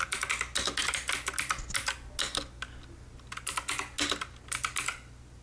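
Computer keyboard typing: rapid runs of keystroke clicks with short pauses, including a gap of nearly a second about halfway through.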